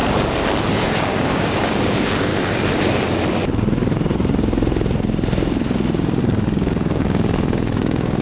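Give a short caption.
Military helicopters in flight, their turbine engines and rotors running steadily. In the first part the pitch sweeps up and down as an aircraft passes.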